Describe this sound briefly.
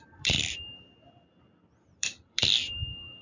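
Armed Shark Squidtrainer V4 balisong trainer being flipped: its metal handles and trainer blade clack together in sharp, irregular clicks, many leaving a short metallic ring.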